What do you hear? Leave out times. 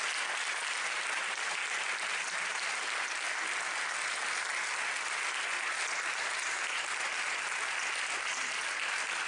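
Audience applauding, steady and dense throughout.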